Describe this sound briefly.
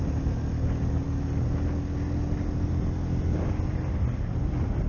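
Keeway Superlight 125 motorcycle under way, its single-cylinder engine running steadily.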